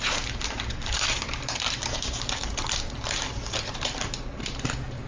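Foil wrapper of a Pokémon trading-card booster pack crinkling as the pack is opened and the cards are drawn out. It makes a run of irregular crackles that dies away about five seconds in.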